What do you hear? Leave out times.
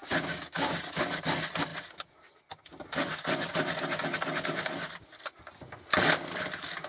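Small two-stroke engine of a Sabre petrol hedge trimmer being yanked over again and again on its recoil starter.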